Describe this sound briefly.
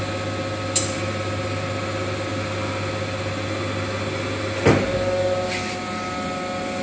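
Reishauer RZ 362A gear grinding machine running with a steady low hum and a constant tone.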